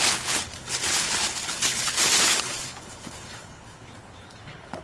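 Clear plastic bag crinkling and rustling as a boot is pulled out of it, busy for about three seconds, then dying down to faint handling noise. A single light tap near the end.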